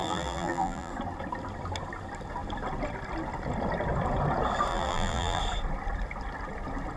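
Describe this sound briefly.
Scuba diver breathing through a regulator, heard underwater through the camera housing.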